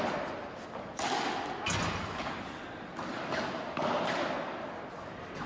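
Padel rally: the ball is struck by rackets and bounces around the court, giving a string of sharp hits roughly a second apart, each ringing on briefly. The loudest crack comes about a second in, and a heavier, deeper thud follows just after.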